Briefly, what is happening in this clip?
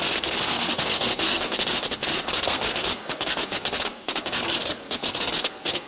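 Colour-sorting machine running with olives pouring through it: a loud, dense, continuous rattling crackle of many rapid clicks.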